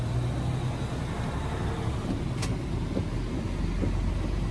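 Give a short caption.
Steady engine drone and road noise heard from inside a Freightliner Cascadia semi-truck cab while driving a snow-covered highway.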